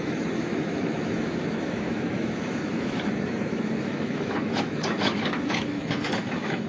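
JCB backhoe loader's diesel engine running steadily under load as its bucket pushes a stuck truck, with a quick run of sharp clanks and knocks about four and a half to five and a half seconds in.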